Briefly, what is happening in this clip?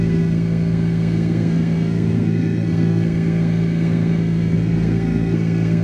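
Cabin noise inside a Boeing 767 airliner in flight: a steady, loud jet-engine drone with a deep hum and faint high whining tones over an even rush of air noise.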